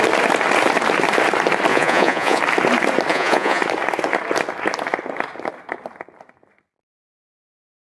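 Audience applauding with many hands clapping, dying away from about five seconds in and gone before the end.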